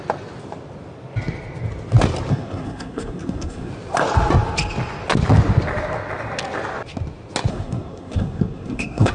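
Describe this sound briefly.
Badminton rallies: sharp racket strikes on the shuttlecock at irregular intervals, with short squeaks and footfalls of shoes on the court.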